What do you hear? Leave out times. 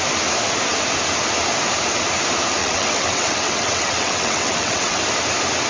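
Steady heavy rain: a dense, even hiss that holds the same level throughout.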